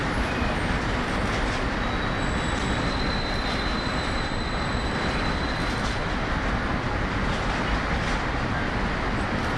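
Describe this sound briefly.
Train running through the station: a steady, even rumble of wheels on rail.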